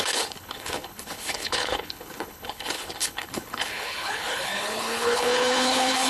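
Plastic clicks and knocks as the drum magazine is seated in a Nerf Modulus ECS-10 blaster. About three and a half seconds in, its battery-powered flywheel motors spin up with a rising whine that levels off into a steady hum, a sign the freshly fitted batteries work.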